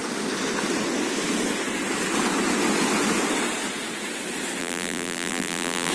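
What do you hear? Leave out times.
Small sea waves breaking and washing up onto a sandy beach.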